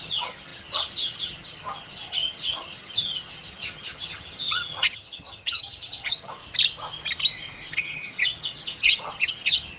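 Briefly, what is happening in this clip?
A caged Javan myna (jalak kebo) sings a long, varied string of chirps and whistles.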